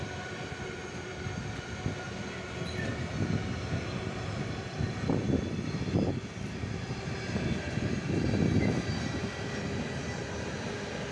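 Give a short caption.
Freight train of gas tank wagons rolling past: a steady rumble of steel wheels on rail, broken by a few sharp knocks from the wheels, with a faint steady whine above it.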